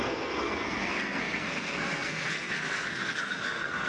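Formation of Aero L-39 Albatros jet trainers flying past, a steady jet roar with a whine that slowly falls in pitch as they go by.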